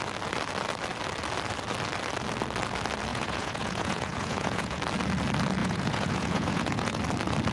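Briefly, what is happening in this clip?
Heavy monsoon rain falling steadily, a dense, even hiss of rain on grass and ground.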